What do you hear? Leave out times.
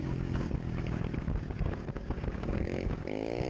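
Vehicle engine revving up and dropping back several times while driving over wet playa mud, over a constant rough rumble of wind and tyre noise.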